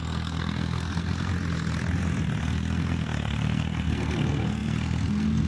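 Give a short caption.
Diesel tractor engine running steadily while it drives a rotavator tilling a wet field, a continuous low drone.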